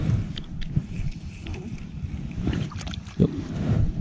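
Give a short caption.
Close-up rustling and handling noise with scattered small clicks and knocks, from a spinning reel and short ice rod being worked in the hands.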